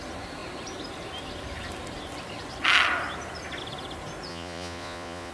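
A roe deer barking once, a short harsh bark about two and a half seconds in, over faint bird chirps and a steady outdoor hiss.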